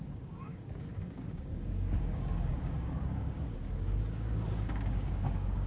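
Off-road 4x4 heard from inside the cabin, its engine and drivetrain rumbling low as it drives over a rough dirt track, louder from about one and a half seconds in, with a few light knocks and creaks.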